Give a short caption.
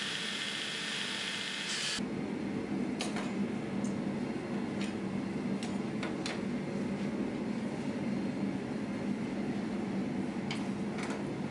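Belt grinder running steadily.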